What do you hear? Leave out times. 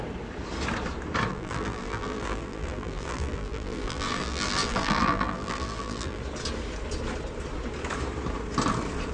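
Small portable concrete mixer running, its drum turning and churning wet concrete as it is tipped to pour into a wheelbarrow.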